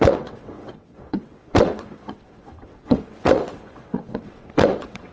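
Bostitch 651S5 pneumatic 16-gauge stapler firing staples into the wooden corner joints of a beehive super: five sharp shots about a second or so apart, with lighter knocks between.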